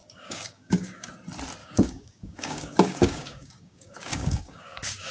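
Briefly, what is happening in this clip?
Plastic film wrapping crinkling and rustling as a hand handles a plastic-wrapped speaker cabinet in a cardboard box.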